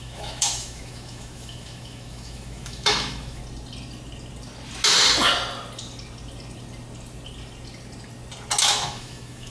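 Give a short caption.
Hand wrench and sockets working the rusted 13 mm nuts off the exhaust mid-section studs under a car: irregular sharp metal clinks and taps. The nuts are starting to come loose rather than snapping the studs. A steady low hum runs underneath.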